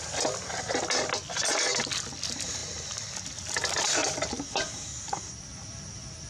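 Cooked whole chicken being torn apart by hand: skin ripping and joints cracking in irregular sharp snaps and short crackling bursts, the longest about one and a half seconds in.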